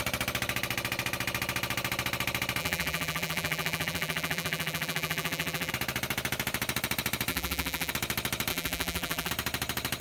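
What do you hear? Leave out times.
Pneumatic cab-lift pump on a Peterbilt cab-over truck running continuously with a fast, even rattle as it tilts the cab forward, over a steady low hum.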